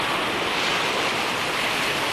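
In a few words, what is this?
sea waves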